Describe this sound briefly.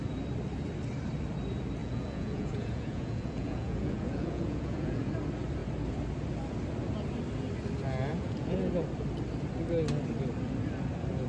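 Steady murmur of crowd chatter and background voices.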